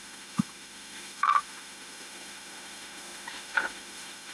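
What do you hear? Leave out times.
Repeated sharp strikes on wood: a few scattered knocks.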